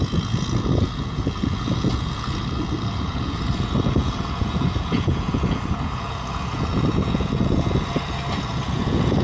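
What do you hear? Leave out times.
Kubota M6040 SU tractor's four-cylinder diesel engine running under load while it pulls a disc plough through dry field soil.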